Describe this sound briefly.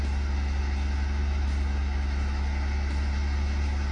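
Diesel engines of crawler bulldozers running steadily as they push earth and gravel: an even, continuous low drone.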